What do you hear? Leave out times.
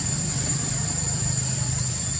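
A steady low mechanical hum, like an engine or motor running, under a constant high-pitched drone of insects.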